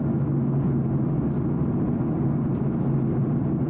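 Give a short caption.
Steady cabin noise inside a Boeing 767-300 in flight: a constant roar of engine and airflow noise, strongest in the low range, unchanging throughout.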